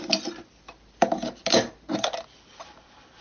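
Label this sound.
pencil case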